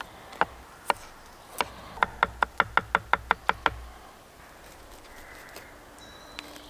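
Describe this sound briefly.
Kitchen knife cutting vegetables on a wooden chopping board: a few scattered knocks.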